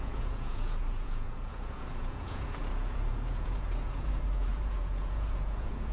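Inside the cab of a 2022 Mahindra Thar driving over a dirt course: the turbocharged diesel engine runs steadily under a deep, even cabin noise from engine and tyres.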